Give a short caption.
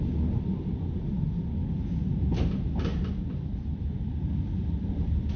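Bombardier M5000 tram running along the line, heard from inside the passenger car: a steady low rumble of wheels on rails.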